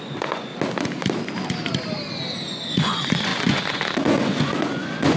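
Aerial fireworks shells bursting overhead in an irregular run of sharp bangs, sometimes several a second, with the loudest cluster about four seconds in.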